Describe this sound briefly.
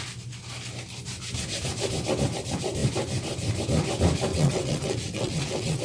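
Harmonica mouthpiece slider rubbed back and forth by hand on a sheet of sandpaper laid flat, a quick scratchy sanding with a few short pauses. Its bottom face is being dressed flat.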